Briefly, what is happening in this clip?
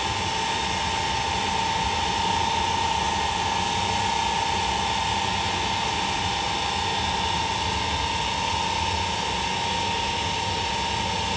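Jet engines of a Russian Ilyushin Il-76 transport plane running steadily on the ground, a constant high whine over an even rush.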